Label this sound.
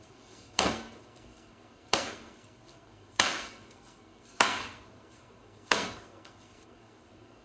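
dough slapping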